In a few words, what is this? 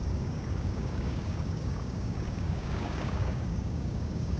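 waves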